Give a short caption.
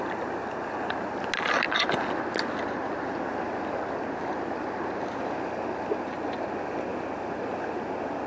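Fast, high river current rushing steadily.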